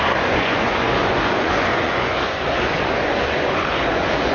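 Many motocross bikes racing together up sand, their engines blending into a loud, steady mass of engine noise.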